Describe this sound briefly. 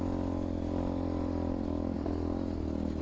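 Yamaha Raptor 700R's single-cylinder four-stroke engine running under throttle while riding, its pitch rising and falling again and again as the throttle is opened and eased off.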